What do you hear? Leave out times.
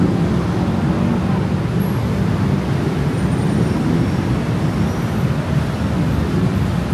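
Busy street traffic.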